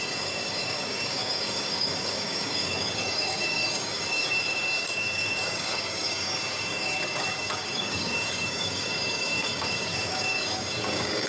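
Metalworking machinery running steadily with a high, constant metallic whine over a hiss, with a few sharp clicks along the way.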